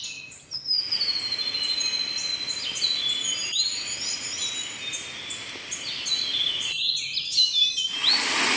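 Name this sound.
waterfall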